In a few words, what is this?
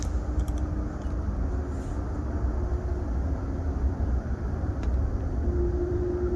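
engine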